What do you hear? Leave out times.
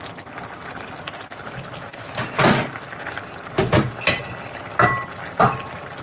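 Brown stew sauce simmering in an aluminium pot with a steady low bubbling, broken by about a dozen short clinks and knocks of utensils and pot that come in small clusters.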